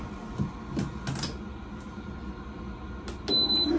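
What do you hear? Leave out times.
Paper and fabric rustling and clicking as a shirt is laid on a heat press.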